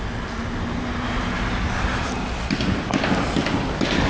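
A steady low outdoor rumble, with a few faint sharp thwacks in the second half from a carpet being beaten to clean it.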